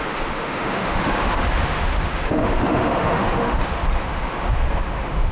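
Road traffic on a city street: a steady rumble and hiss of passing cars.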